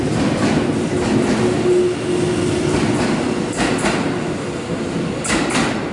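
Series 651 electric limited-express train pulling out of the platform past the listener, with steady running noise and its wheels clicking over rail joints. Sharp double clicks come about three and a half and five and a half seconds in, and the sound fades as the train draws away.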